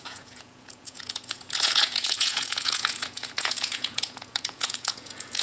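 Foil trading-card booster pack wrapper crinkling in the hands and being torn open. A few faint crackles at first, then a dense, continuous crinkle from about two seconds in until just before the end.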